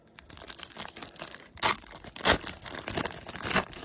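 Plastic wrapper of a 1992 Fleer football cello pack being torn open by hand, crinkling with several sharp rips, the loudest about halfway through.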